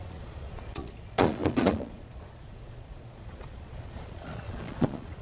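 Clunks and knocks of hard objects being handled: a quick run of about four loud clunks about a second in, then two sharper knocks near the end.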